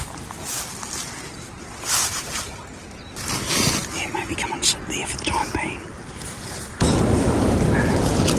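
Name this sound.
wind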